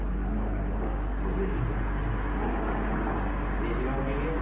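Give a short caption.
A steady low rumble, as of a running pump or motor, under water sloshing and lapping in a small pool.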